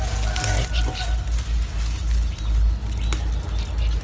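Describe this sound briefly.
Leaves and stems rustling as a hand parts low weeds, over a steady low rumble on the microphone.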